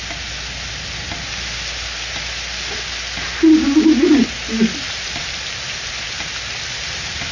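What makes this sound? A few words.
clock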